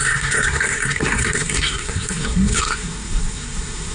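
Lemonade pouring from a glass carafe into a small drinking glass: a thin, faint trickling stream that stops about three seconds in.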